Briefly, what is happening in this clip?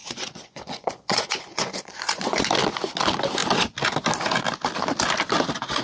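Close handling noise.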